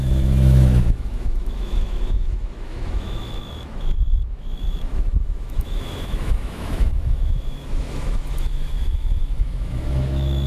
Mid-Town Belvedere, Baltimore, MD, 美国 - Barnes&Noble's Grasshopper
12 September 2016, 13:23